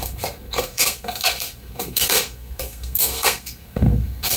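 Irregular run of small sharp clicks and rustles from hands working at a wristwatch's box packaging, cutting it free.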